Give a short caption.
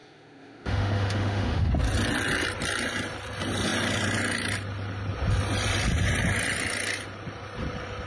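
An electric woodworking cutter running with a steady hum, biting into willow in two long stretches as a cricket bat blade is shaped.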